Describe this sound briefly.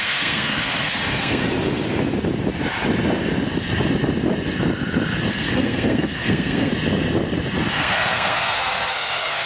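Narrow-gauge steam locomotive F.O. 4 letting off steam from a boiler-top fitting: a loud, steady hiss that shifts abruptly in level a few times.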